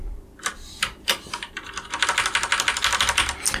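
Typing on a computer keyboard: a few separate keystrokes, then a quick run of key presses in the second half.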